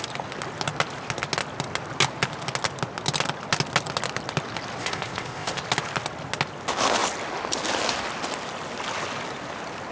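Wood fire crackling inside a stacked stone-and-clay kiln, with many sharp, irregular snaps and pops. A soft hiss swells briefly near the end.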